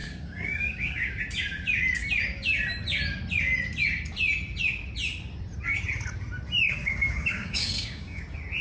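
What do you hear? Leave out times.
Several birds singing together in a morning chorus: quick runs of repeated high chirps from different birds overlapping one another.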